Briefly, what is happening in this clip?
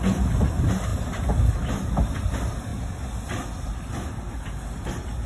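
Narrow-gauge steam locomotive 'Gelert' running past and away over the points, its wheels clattering on the rails and steam escaping. The sound fades slowly as it moves off.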